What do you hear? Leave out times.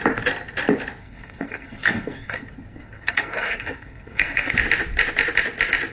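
Manual typewriter keys clacking in a film scene playing on a computer.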